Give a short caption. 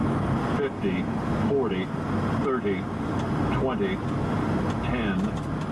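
ATR turboprop's engines and propellers droning steadily in the cockpit through the flare and landing.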